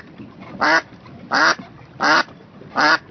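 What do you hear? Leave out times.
A string of different animal calls: six short, evenly spaced quack-like bird calls.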